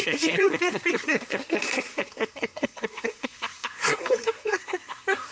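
Hearty laughter: a fast, unbroken string of loud 'ha' sounds that eases off a little after about four seconds.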